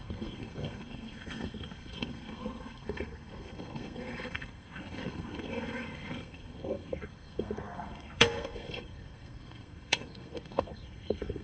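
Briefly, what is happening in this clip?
Chickens clucking, with a few sharp knocks now and then.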